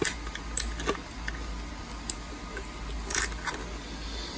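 Small steel socket and extension clinking against a driver handle and a plastic socket-set case as a 10 mm socket is fitted: a few sharp metallic clicks, one shortly after the start, two around a second in and another about three and a half seconds in.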